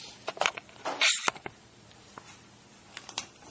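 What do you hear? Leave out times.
Pen drawing on paper: short, irregular scratching strokes of the tip across the sheet, with the hand rubbing and brushing over the paper.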